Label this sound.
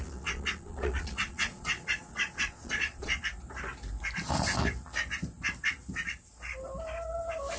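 duck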